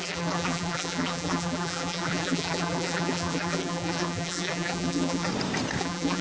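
Bull terrier lapping and biting at water from a lawn sprinkler: faint, irregular wet clicks and smacks of its mouth.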